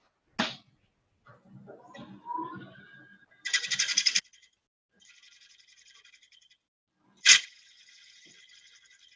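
Woodturning tools being handled: a sharp click about half a second in, a short rapid metal rattle near the middle, and another click near the end. A faint steady whine runs through the second half.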